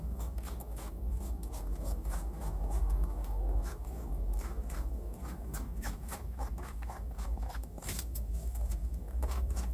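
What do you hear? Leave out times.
Prairie dog biting and chewing raw daikon radish: a rapid, irregular series of crisp crunches, heard close up.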